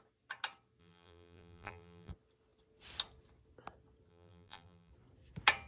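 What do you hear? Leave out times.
Irregular light metal clicks and taps as a shift solenoid is handled and pressed into the valve body of a Toyota A340-series automatic transmission.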